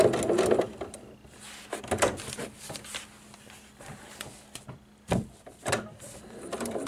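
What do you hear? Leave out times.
Electric sewing machine stitching through fabric and foundation paper at a fast, even pace, set to a short stitch length.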